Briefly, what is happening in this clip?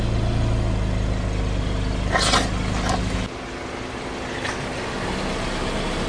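Car engine idling with a steady low hum.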